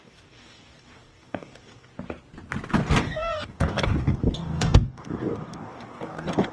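A storm door's latch clicking as it is worked, a short falling squeak as the door opens, and a loud, sharp door thud about four and a half seconds in, followed by lighter clicks and knocks.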